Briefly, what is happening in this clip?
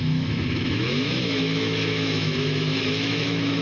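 Mud-racing trucks running hard across a mud track, their engines revving at full throttle with the pitch repeatedly climbing and dropping, over the rush of spinning tires throwing mud. There are two long runs.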